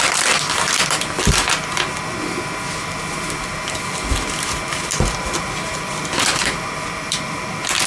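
Plastic packaging crinkling in short bursts as a knitted balaclava is handled, with two soft thumps about one and a half and five and a half seconds in.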